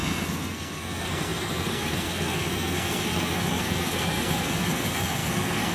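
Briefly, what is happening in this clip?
Kubota combine harvester's diesel engine running steadily while harvesting rice.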